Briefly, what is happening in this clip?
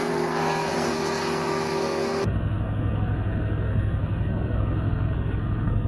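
Brush chipper running steadily at working speed, its engine droning while it chews through branches and blows the chips into the truck; the sound changes abruptly a couple of times.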